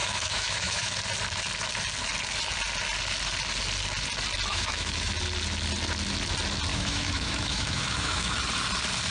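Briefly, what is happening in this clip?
Whole fish sizzling in a hot aluminium pot, a steady hiss of frying.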